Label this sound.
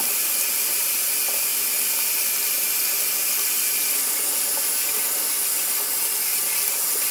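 faucet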